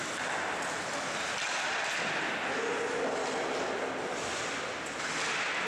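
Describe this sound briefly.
Ice hockey game in play in an indoor rink: scattered shouts and calls over a steady wash of skates, sticks and puck on the ice, with occasional knocks and thuds.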